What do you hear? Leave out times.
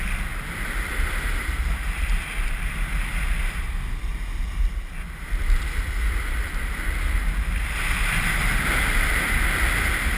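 Wind rushing over an action camera's microphone, with the steady hissing scrape of a snowboard edge carving across packed snow.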